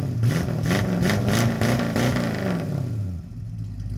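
Ford 351 Windsor V8 in a 1976 Ford Torino, breathing through true dual exhaust with Paradox Signature Series mufflers, revved once. Engine speed climbs over about two seconds, then falls back to idle about three and a half seconds in.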